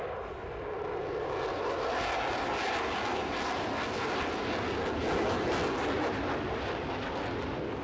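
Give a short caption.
Blue Angels F/A-18 Super Hornet jets flying past.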